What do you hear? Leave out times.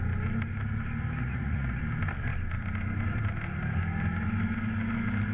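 ATV engine running under way on a dirt track.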